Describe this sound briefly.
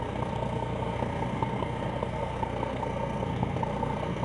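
2001 MCI D4000 coach bus, heard from inside, with its Detroit Diesel Series 60 inline-six diesel running.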